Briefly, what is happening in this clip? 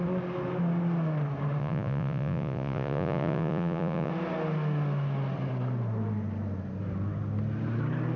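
Formula Ford single-seater's engine running hard through a slalom.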